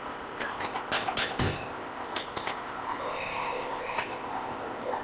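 Clinks and knocks of a pan and metal kitchen utensils being handled at a gas stove. A quick run of sharp knocks comes about a second in, with a few lighter clicks after.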